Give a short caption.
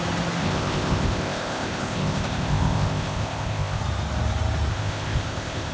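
Diesel tractor engines running steadily while working a flooded, muddy rice paddy, their note shifting up and down with the load and throttle.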